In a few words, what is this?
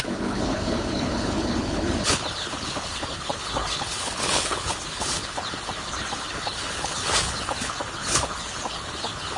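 hoe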